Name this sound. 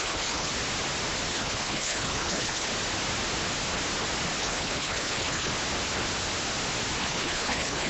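static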